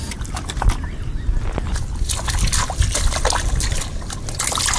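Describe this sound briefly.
Shallow muddy water sloshing and trickling as hands grope through mud and water, coming in irregular spells.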